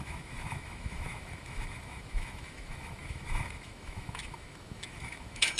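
Low rumble of wind and handling on a body-worn camera's microphone, with scattered faint knocks and a short clatter of louder clicks near the end.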